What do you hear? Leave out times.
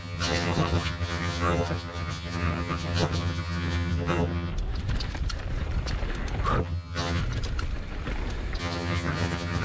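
Canyon Torque full-suspension mountain bike descending a rocky dirt singletrack: steady wind rumble on the camera microphone, knobby tyres rolling over dirt and stones, and frequent knocks and rattles from the bike's chain, suspension and frame over roots and rocks.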